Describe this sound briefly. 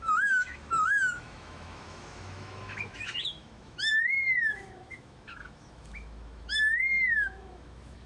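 Black-throated laughingthrush singing.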